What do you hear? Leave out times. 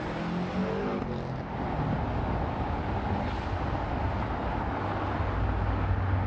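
2002 Audi S4's twin-turbo 2.7-litre V6 pulling under acceleration, heard from outside the car body under a heavy rush of road and wind noise.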